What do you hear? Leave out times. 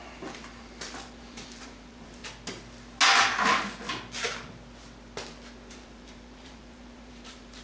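Scattered knocks and clatter of things being handled.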